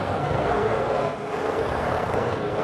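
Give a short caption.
Fingers scratching in circles on the corrugated cardboard lid of a Pizza Hut pizza box.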